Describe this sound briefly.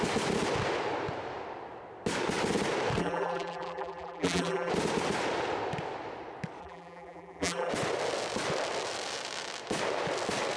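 Fireworks display: aerial shells bursting and comets launching in rapid volleys.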